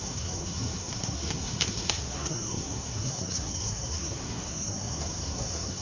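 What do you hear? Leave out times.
Small canister gas stove burning steadily under a metal pot, a low steady roar.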